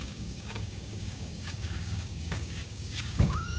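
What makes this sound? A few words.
kitten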